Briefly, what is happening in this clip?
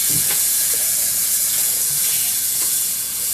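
Kitchen tap running: a steady hiss of water that starts abruptly, with a few faint knocks, as a paintbrush is rinsed at the sink.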